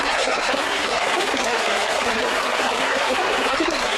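Running water, a steady stream of small splashes and gurgles.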